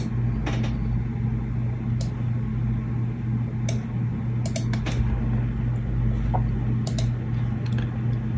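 Computer mouse clicks at irregular intervals, about ten in all, over a steady low hum.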